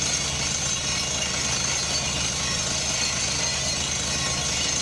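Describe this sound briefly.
Truck-mounted borehole drilling rig air-drilling a water well: a steady, heavy engine-and-compressor drone under a loud hiss of compressed air blowing cuttings and dust out of the hole.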